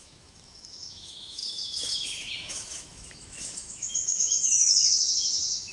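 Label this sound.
songbird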